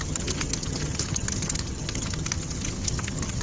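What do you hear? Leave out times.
Leaf-litter fire of a controlled burn crackling: a steady hiss with many small sharp pops, picked up by a trail camera's microphone.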